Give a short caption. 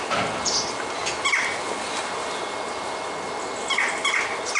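Corvids calling: scattered short calls, some single and some in quick runs of two or three.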